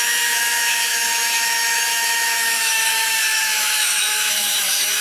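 Air die grinder with a cutoff wheel cutting through steel tube: a steady high whine with a grinding hiss, dropping slightly in pitch as the cut goes on, then cutting off near the end.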